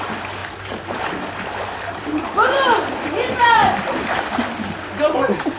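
Water splashing in a swimming pool as people swim, with voices calling out in rising-and-falling shouts about two and a half and three and a half seconds in.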